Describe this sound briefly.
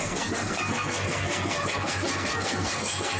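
Portable jaw crusher plant running steadily: its Perkins diesel engine gives a constant low hum under dense mechanical noise from the crusher and conveyor.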